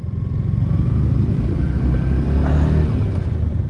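Yamaha R15 V4's single-cylinder engine running steadily under way, heard from the rider's seat with wind noise on the microphone.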